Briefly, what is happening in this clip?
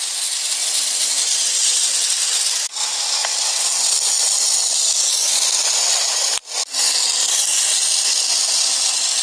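Bachmann model trolley running at top speed on its track: its small electric motor and wheels make a steady, high-pitched whir.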